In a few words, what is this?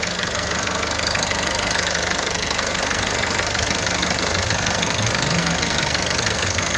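diesel engine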